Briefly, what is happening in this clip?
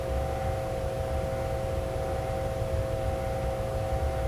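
Steady hum of a few held tones over a low rumble, with the faint scraping of a yanagiba's White #1 steel blade being stroked across a whetstone.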